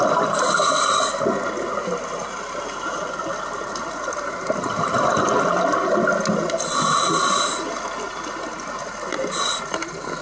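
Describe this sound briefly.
Scuba diver breathing through a regulator underwater.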